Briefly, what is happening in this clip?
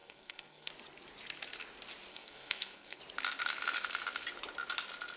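Pomeranian dogs' claws pattering and clicking on a slate tile floor as they scurry about.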